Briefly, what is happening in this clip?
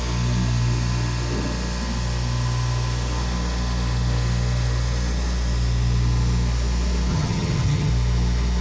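Electric straight-knife cloth cutting machine running with a steady, pulsing motor hum as its vertical blade cuts through layered knit fabric.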